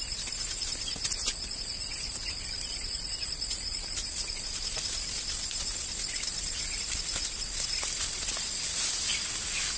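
Steady high-pitched insect chorus, with faint rustling and snapping as weeds are pulled up by hand.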